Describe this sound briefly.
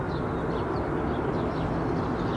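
Steady, loud roar of a jet airliner's engines on final approach, growing slightly louder, with a few steady tones in it.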